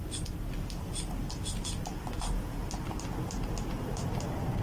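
A dozen or more faint, irregular light clicks of the S Pen's tip tapping on the Samsung Galaxy Tab S6 Lite's glass screen.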